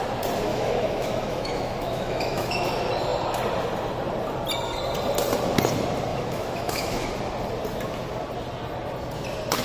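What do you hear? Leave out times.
Badminton rackets hitting shuttlecocks in rallies on several courts: sharp, irregular smacks, some close and loud, over the steady chatter of many voices in a large hall.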